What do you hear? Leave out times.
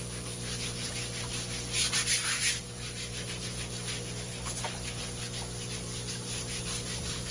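A stiff hand scrub brush scrubbing back and forth over the skin of a large olive flounder under running tap water, a continual rapid scratching over a steady low hum.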